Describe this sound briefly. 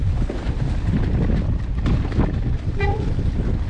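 Mountain bike rolling down a leaf-covered dirt trail, with steady wind on the microphone, tyres running through fallen leaves, and sharp knocks and rattles from the bike over bumps.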